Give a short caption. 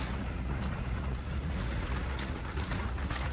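Wind rushing over the microphone of a camera worn by a mountain biker descending a rocky trail at speed, with tyres crunching over gravel and stones and frequent short knocks and rattles from the bike over the rough ground.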